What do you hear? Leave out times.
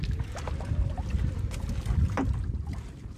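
Wind rumbling on the microphone aboard a small fishing boat at sea, with water sounds and several sharp knocks and clatters.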